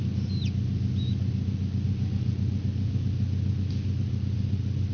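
A steady low machine hum, with a chick's faint high peeps over it: one falling peep about half a second in and a shorter one about a second in.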